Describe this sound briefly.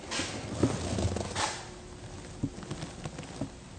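Soft footsteps with light handling noise.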